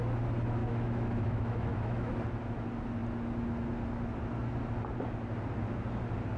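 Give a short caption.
CPTM series 8500 electric multiple unit running into a station platform.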